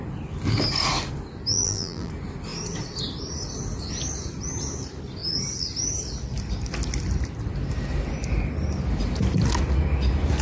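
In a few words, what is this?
knife chopping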